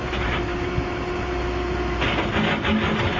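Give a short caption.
Cat 314E LCR excavator working, its diesel engine and hydraulics holding a steady drone with a whine. Scattered clanks and rattles come as the bucket digs and scrapes through rock and soil.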